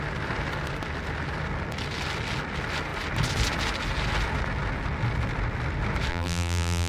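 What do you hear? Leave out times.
Heavy rain pelting a moving car's windshield and roof, heard from inside the cabin over the tyre and road noise.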